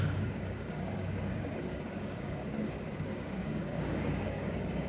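Portable gas stove burner running steadily with a low roar under a wok of braising pork ribs. Two sharp metal clinks of cookware cut through it, one shortly after the start and the second as the lid is set onto the wok near the end.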